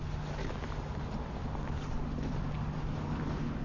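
Footsteps on gravel, irregular short crunches, over a steady low hum.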